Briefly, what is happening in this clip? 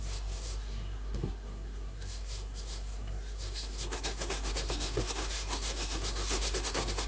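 Bristle shoe brush scrubbing over a leather boot in quick back-and-forth strokes, working leather grease into the old leather.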